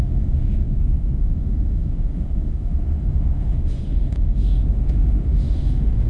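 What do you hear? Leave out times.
A few sharp clicks and rattles as a car seat belt is pulled across and fastened.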